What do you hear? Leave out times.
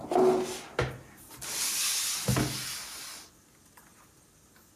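Unboxing sounds: a frosted plastic bag and paper packaging around a mechanical keyboard crinkling and rustling as they are handled and pulled open, in several stretches.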